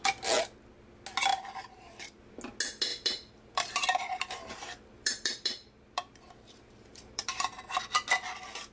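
Spoon scraping and clinking inside a metal can, scooping out thick condensed cream of celery soup, in several short bouts of quick strokes with brief pauses between them.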